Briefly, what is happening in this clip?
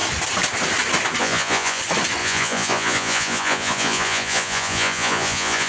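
Hail and rain falling on a waterlogged grassy field: a dense, steady patter of small hailstone impacts over the hiss of rain.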